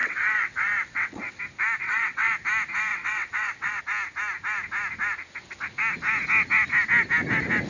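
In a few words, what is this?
duck call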